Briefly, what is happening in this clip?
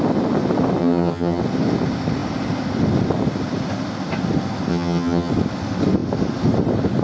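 Diesel engine of a Hidromek backhoe loader running steadily, its note rising and falling a little as the backhoe arm digs.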